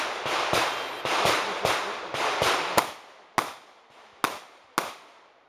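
Subcompact CZ 2075 RAMI 9mm pistol firing a string of shots, about four a second for the first three seconds, then several more spaced roughly half a second or more apart.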